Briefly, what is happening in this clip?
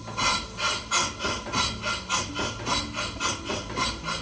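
Model paddle-wheeler steam engine running on compressed air, chuffing in a rhythm.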